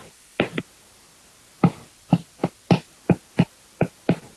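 About a dozen faint, short clicks and taps at irregular intervals, made while words are handwritten stroke by stroke onto an on-screen whiteboard.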